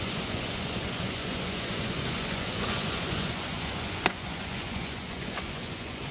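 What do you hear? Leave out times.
Steady hiss of outdoor background noise.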